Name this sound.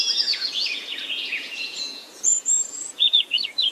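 birds and insects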